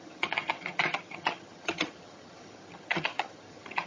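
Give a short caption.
Typing on the Epson HX-20 portable computer's keyboard.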